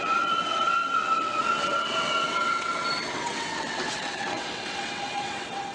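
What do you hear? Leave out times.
R160 subway train braking to a stop.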